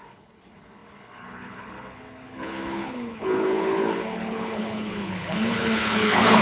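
Hill-climb race car's engine approaching up the course under hard acceleration, growing steadily louder, its note climbing and dropping a few times through gear changes, then rushing past near the end.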